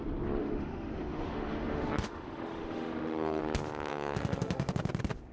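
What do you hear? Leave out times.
Propeller-driven warbirds with radial engines, flown as Japanese aircraft replicas, pass overhead with a droning engine note whose pitch slides down as one goes by and climbs again as another approaches.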